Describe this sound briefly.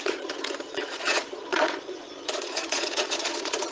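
Steel bearing parts and tools being handled on a workbench: a run of separate clinks and knocks.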